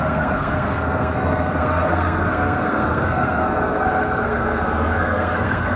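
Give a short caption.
Diesel engine of a heavy eight-wheeled off-road trial truck working under load as it crawls up a dirt slope: a steady, deep engine note.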